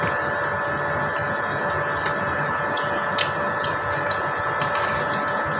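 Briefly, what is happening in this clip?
A steady mechanical hum with a few fixed whining tones, like a running household appliance, with faint small clicks now and then.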